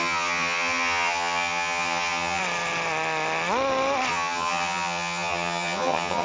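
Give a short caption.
Traxxas T-Maxx's 3.3 two-stroke nitro glow engine, heard close on board the truck, idling with a steady buzz and blipped in quick throttle bursts.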